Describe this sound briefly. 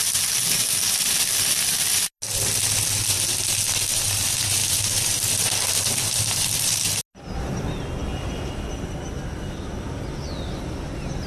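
Paneer, capsicum and onion skewers sizzling in hot oil on a grill pan, a steady hiss.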